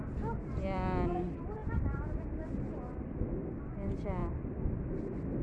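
Voices of people talking nearby in short snatches, none of it clear, over a steady low rumble of background noise.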